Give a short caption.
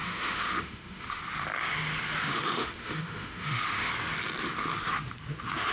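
A de-shedding grooming brush raking through a long-haired cat's thick coat, a scratchy rustle with each of a string of irregular strokes.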